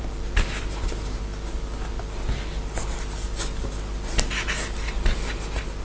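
Crochet hook working t-shirt yarn through stitches: faint, irregular scratchy rustles of yarn drawn through and rubbing against the hook.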